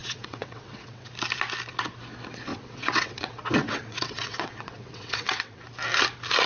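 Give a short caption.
Plastic blister packaging and its card backing being torn and pried open by hand. It crinkles and crackles in irregular bursts.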